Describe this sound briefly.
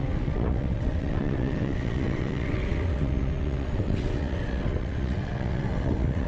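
Motorcycle engine running at low revs through a shallow water crossing, with the tyres splashing through water and crunching over gravel.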